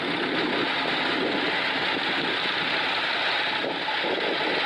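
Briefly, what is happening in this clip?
Several vintage farm tractors' engines running at low road speed as the tractors pass one after another on a gravel track.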